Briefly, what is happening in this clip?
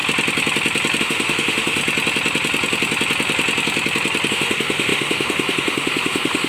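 Single-cylinder diesel engine of a homemade rice-huller vehicle running steadily at an even beat while the vehicle drives slowly.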